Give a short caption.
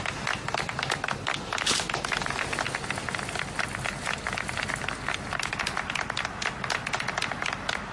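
Crowd applauding.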